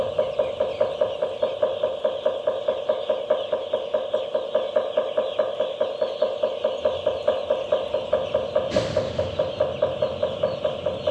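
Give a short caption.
Continuous high peeping from a large flock of day-old broiler chicks.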